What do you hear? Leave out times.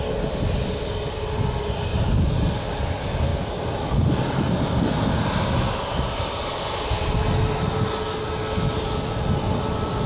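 Boeing 737 MAX 8's CFM LEAP-1B turbofan engines running at taxi power: a steady whine over an uneven low rumble.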